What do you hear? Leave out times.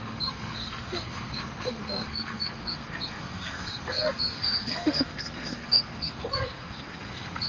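Ducklings peeping.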